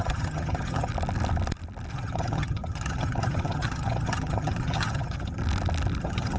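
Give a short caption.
Continuous rattle and rumble of a mountain bike with knobbly tyres riding over cobblestones, picked up through a camera mounted on the bike, with rapid uneven jolts from the stones and some wind on the microphone.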